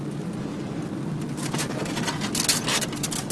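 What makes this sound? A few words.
car interior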